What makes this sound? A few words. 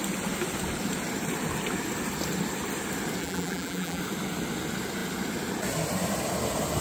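stream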